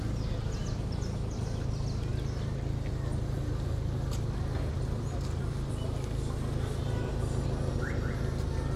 Apulo, Cundinamarca, Colombia - Apulo central park
Sound walk around the central park. Recorded the morning after the local feasts. Tense calm, asleep town. Recorded in motion with two mic capsules placed in a headphones set